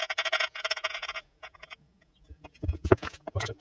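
A quick run of fine metallic clicks as a wing nut is spun off its bolt inside a wooden rifle stock, then a few dull wooden knocks near the end as the walnut stock and hamster block are set down on the workbench.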